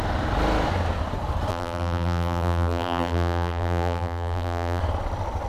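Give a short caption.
Yamaha XT660's single-cylinder engine running under way, revved up and eased off again and again.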